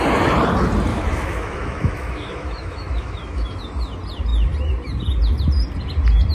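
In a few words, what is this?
finch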